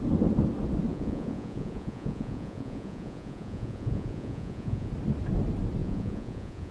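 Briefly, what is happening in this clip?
A thunderclap rolling over steady rain.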